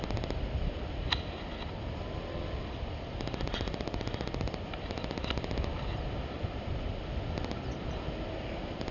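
Wind buffeting the microphone in flight under a paraglider: a steady low rumble and rush of air, with a few faint sharp clicks.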